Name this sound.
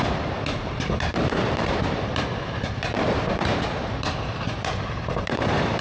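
fireworks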